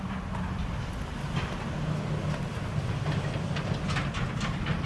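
A truck and trailer passing on a road: a steady low engine drone with tyre noise, and a quick run of rattling clicks about four seconds in.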